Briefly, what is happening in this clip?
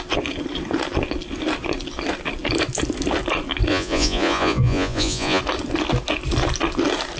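Close-miked eating sounds: a person chewing and crunching, with a dense run of short clicks and crackles from the mouth, while eating Korean black-bean instant noodles and fried chicken.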